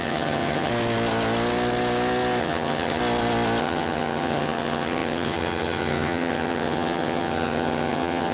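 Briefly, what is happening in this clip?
Small engine of a one-man earth auger running at high revs while its spiral bit bores an 8-inch hole into the soil, the pitch wavering with the load.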